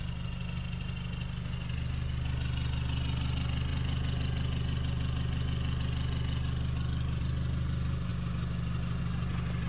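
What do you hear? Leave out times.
Pickup truck engine idling steadily with a low, even note.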